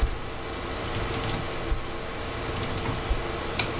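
Scattered clicks and taps of a computer mouse and keyboard, with a few dull thumps on the desk, over a low steady hum.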